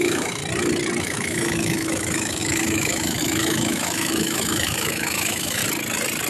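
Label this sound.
boat engine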